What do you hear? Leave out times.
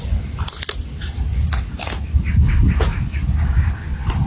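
A person chewing and biting food close to the microphone, with many short wet clicks and crunches, over a steady low rumble.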